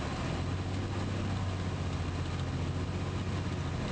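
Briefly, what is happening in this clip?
Cummins ISM diesel engine of an MCI D4500CT coach running under way, heard from inside the passenger cabin along with road noise.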